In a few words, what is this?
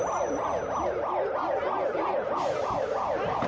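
siren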